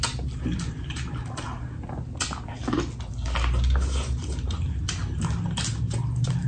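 Close-up eating sounds: biting into and chewing corn on the cob, with irregular sharp wet clicks from the mouth.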